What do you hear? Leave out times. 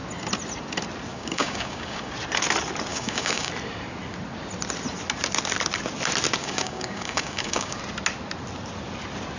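Dead twigs and brush crackling and snapping underfoot and against the body as a person pushes into a tangle of dry branches. There is an irregular scatter of sharp cracks.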